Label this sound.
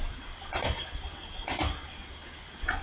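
computer mouse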